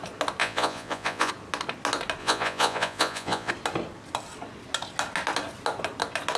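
A spoon stirring thick mango and semolina batter in a glass bowl, clicking against the glass in a rapid, uneven run with a brief pause a little past halfway.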